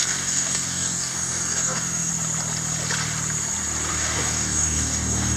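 A motor engine running steadily, its hum shifting in pitch and getting louder about three and a half seconds in.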